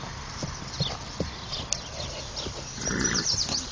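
A horse walking on grass and dirt, its hooves giving faint, scattered thuds, with a brief rushing noise about three seconds in.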